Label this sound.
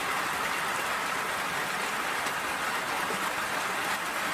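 rain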